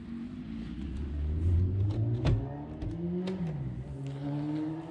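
A motor vehicle's engine accelerating, its pitch rising over the first couple of seconds, dipping briefly and then holding steady. A sharp click comes about halfway through.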